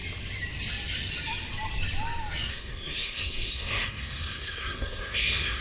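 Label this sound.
birds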